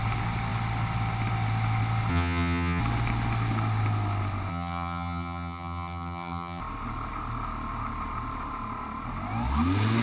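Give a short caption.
Electric motor and propeller of an E-flite Apprentice 15e RC plane heard from on board in flight: a whine that rises and falls in pitch with the throttle.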